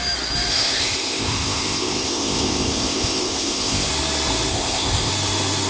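DeWalt cordless drill running continuously as it drills a hole into the trailer's front wall, its whine stepping up in pitch about half a second in and again a second later.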